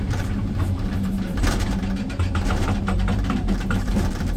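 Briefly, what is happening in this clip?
Excavator-mounted hydraulic breaker hammering rock, heard from inside the operator's cab over the excavator's steady diesel engine.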